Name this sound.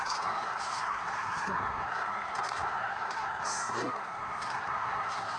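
footsteps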